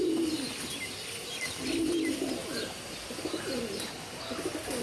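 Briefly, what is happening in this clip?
Domestic pigeons cooing.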